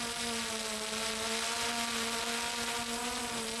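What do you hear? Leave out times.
DJI Phantom quadcopter's motors and propellers whining steadily close to the microphone, the pitch wavering and rising briefly with throttle changes.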